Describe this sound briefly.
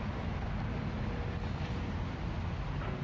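Excavator's diesel engine running steadily, with a faint steady whine and a few sharp knocks.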